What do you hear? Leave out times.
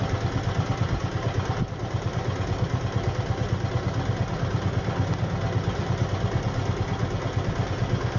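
A boat's diesel engine running steadily.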